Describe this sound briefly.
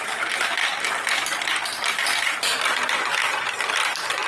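Plastic balls rolling and clattering down a Lego Duplo building-block marble run's plastic chutes and funnel: a continuous rattle of quick clicks with frequent louder knocks.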